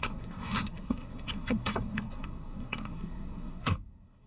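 Small items clicking and rattling in the plastic storage tray of a Mazda CX-5's centre console as they are put back, then the armrest lid shutting with one sharp clack near the end.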